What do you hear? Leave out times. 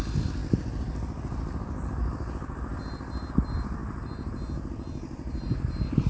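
A steady low mechanical rumble with a fast, even pulsing, like a motor running, with three sharp knocks spread through it.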